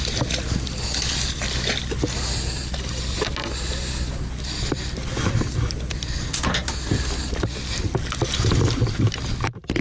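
Steady low drone of a sportfishing boat's engine, with scattered clicks and knocks from a rod and reel being handled against the boat's rail.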